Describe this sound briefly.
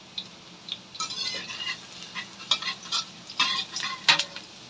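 Minced garlic sizzling as it drops into hot oil in a stainless steel wok.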